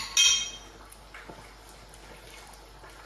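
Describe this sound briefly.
Hands working marinade into a raw whole chicken.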